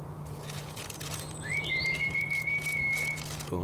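A person whistling to call birds: one note that slides up and is then held steady for nearly two seconds, starting a little after halfway in.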